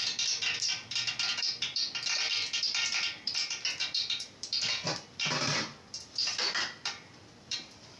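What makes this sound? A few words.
frying onions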